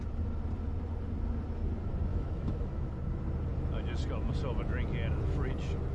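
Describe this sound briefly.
Truck engine and road noise droning steadily inside the cab at highway cruising speed. A voice comes and goes over it several times.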